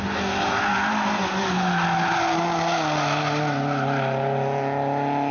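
Rally car engine running hard through a bend, its note falling steadily as the car goes by and away, with tyre noise on the tarmac.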